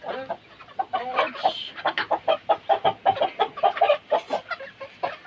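Chickens clucking in a fast, agitated run of short, sharp calls, several a second, while a rooster is being caught out of its coop. The calls start about a second in, after a quieter start, and ease off near the end.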